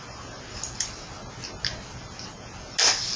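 Plastic-gloved hands working a squeeze-bottle hair rinse into hair: a few faint clicks, then a sharp click about two and a half seconds in, followed by rustling of glove against hair.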